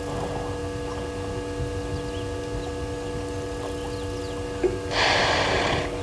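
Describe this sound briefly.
Steady hum of several even tones over a low rumble, with faint scattered chirps.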